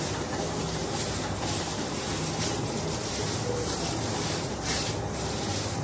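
Gloved hand squishing and mashing boiled potato with spiced chicken in a bowl, soft irregular rubbing strokes over a steady hiss and low hum.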